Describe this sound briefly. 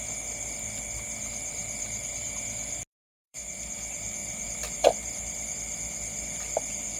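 Crickets trilling steadily at night, two continuous high-pitched tones.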